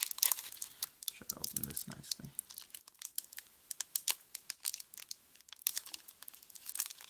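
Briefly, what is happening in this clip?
Foil wrapper of a Pokémon TCG booster pack crinkling and tearing as it is ripped open by hand, in a quick run of sharp crackles.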